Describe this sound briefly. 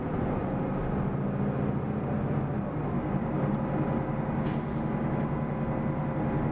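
Mitsubishi Fuso Aero Star city bus (PDG-AA273KAN) running under way, heard from inside the cabin: a steady diesel engine hum with a thin steady whine over it.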